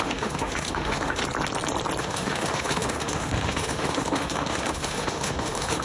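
Pot of potatoes and carrots bubbling at a boil, a steady crackle of small bubbles.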